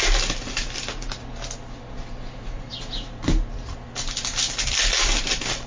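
Trading cards being handled by hand: two bursts of sliding, rustling card stock, one right at the start and one about four and a half seconds in, with a single light tap about three seconds in.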